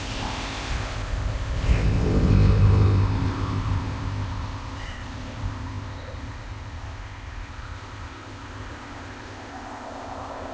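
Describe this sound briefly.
Road traffic on a city street.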